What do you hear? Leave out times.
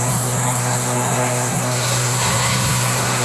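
Airbrush spraying thinned primer: a hiss of air and paint that swells and eases as the trigger is worked.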